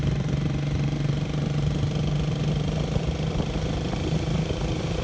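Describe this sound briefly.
Motorcycle engine running at a steady cruising speed.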